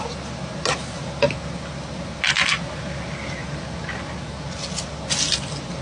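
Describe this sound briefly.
Small clicks and taps of watch repair tools being picked up and set down on a table: a plastic strap-holder block and loose metal strap pins. About eight short, sharp knocks.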